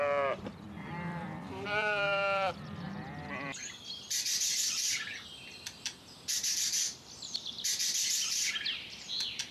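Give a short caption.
A string of animal calls.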